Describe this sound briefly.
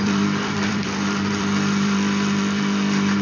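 Electric kitchen chopper's motor running with a steady hum and rattling, chopping cauliflower into rice-sized bits.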